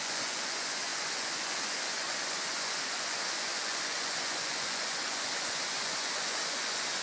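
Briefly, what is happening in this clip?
Mountain creek pouring in small waterfalls over rock into pools: a steady rush of falling, splashing water.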